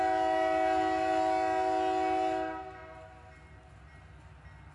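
Diesel locomotive's multi-chime air horn sounding one long blast of several notes at once, as it approaches a grade crossing. The blast holds steady for nearly three seconds, then cuts off and trails away, leaving a low rumble.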